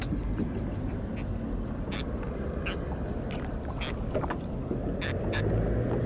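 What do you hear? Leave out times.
A steady low rumble, with scattered light clicks and taps as a caught fish is handled and unhooked in a small wooden boat.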